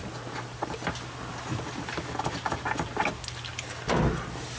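Light clicks and taps of hand tools and parts being handled during repair work, with a louder knock about four seconds in, over a faint steady low hum.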